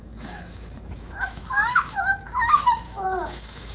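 A young child's high-pitched, wordless squealing and babbling, a string of quick rising and falling sounds starting about a second in.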